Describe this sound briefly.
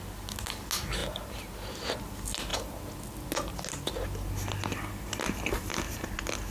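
Close-up eating sounds of a chocolate-coated ice cream bar being bitten and chewed: the hard chocolate shell cracks in a string of short, sharp crunches spread through the chewing.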